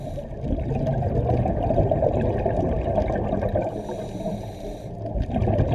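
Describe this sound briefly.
Scuba diver breathing through a regulator underwater: a short hiss on each inhale.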